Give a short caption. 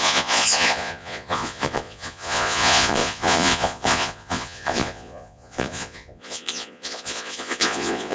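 Irregular rustling and crinkling of a kraft-paper fry case and shredded paper as the paper is handled and stuffed into the case.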